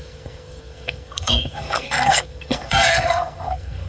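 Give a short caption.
A kitchen utensil scraping and knocking against a pan of freshly made béchamel sauce.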